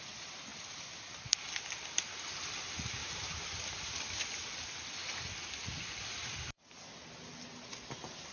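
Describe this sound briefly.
Steady outdoor hiss with scattered light clicks and knocks of thin wooden poles being handled and lashed together with vine.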